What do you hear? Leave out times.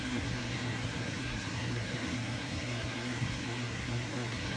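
Spaghetti being tossed in a nonstick frying pan with a wooden spatula.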